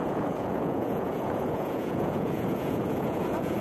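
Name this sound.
crane engine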